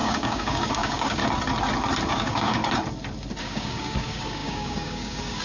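Mushroom sauce of olive oil and liquid boiling hard in a frying pan, crackling and spitting, then settling to a quieter simmer about two and a half seconds in.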